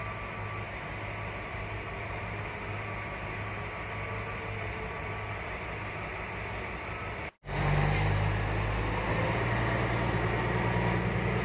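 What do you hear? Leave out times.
Caterpillar 777 haul truck's diesel engine running steadily under way, heard from inside the cab.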